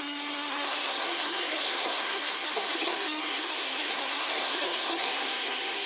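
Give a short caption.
Five-car KiHa 40-series diesel railcar train (KiHa 40 and KiHa 47 cars) running past close by, a loud steady noise of the cars and their wheels on the rails.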